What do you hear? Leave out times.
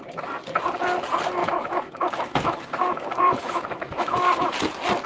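Cricut cutting machine drawing with a pen: its motors run in short, steady tones that stop, start and change pitch from stroke to stroke, with light clicks among them.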